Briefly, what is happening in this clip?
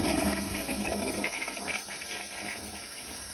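Toilet flushing into a clogged bowl, water rushing and swirling around a plunger seated over the drain.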